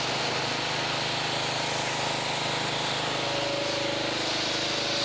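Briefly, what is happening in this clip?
Pressure washer running steadily, its spray gun jetting water onto a car's paint to rinse off soap foam, with a continuous hiss of spray over the machine's steady hum.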